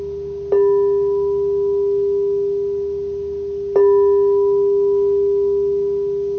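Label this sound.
singing bowl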